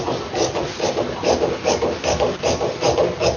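Small scissors snipping through fabric, trimming a seam allowance down: a steady run of short raspy cuts, about two or three a second.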